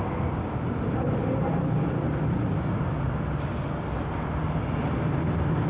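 Steady low background rumble with a hiss over it, vehicle-like noise in a car park, with no distinct events.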